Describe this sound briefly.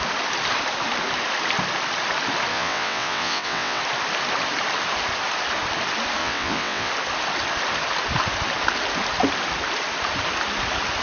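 Shallow river running steadily over a stony bed, a constant rushing hiss.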